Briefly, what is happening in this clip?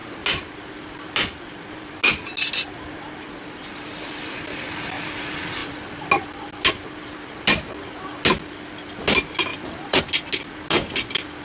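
Hand-forging hammer blows ringing on steel at an anvil, driving a chisel or punch into a red-hot adze blank.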